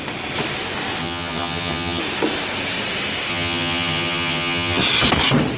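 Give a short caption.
Pneumatic cable insulation cutting machine cycling: about a dozen short bursts of air hiss at irregular intervals over a steady workshop background noise.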